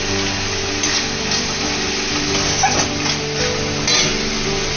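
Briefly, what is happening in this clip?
Onion-tomato spice masala frying and sizzling in an aluminium kadai, with a metal spatula stirring and scraping the pan a few times. The masala is being cooked down until the oil separates.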